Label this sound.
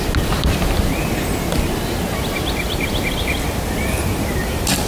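clicks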